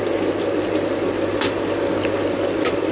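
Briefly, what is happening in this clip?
Sesame-coated glutinous rice balls deep-frying in hot oil: a steady sizzle and bubbling with a few sharp pops, the balls already turning brown.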